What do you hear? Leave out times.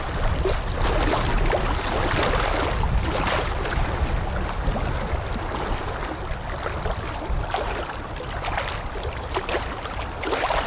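Running water in a goldfish aquarium gurgling and splashing unevenly, with a low rumble underneath.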